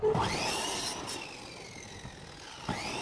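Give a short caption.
A thickness planer runs steadily.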